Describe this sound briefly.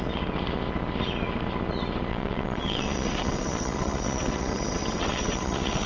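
Footsteps through dry grass and forest floor, short rustles and crunches, over a steady low hum.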